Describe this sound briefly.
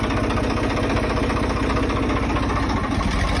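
Swaraj 855 tractor's three-cylinder diesel engine running steadily up close.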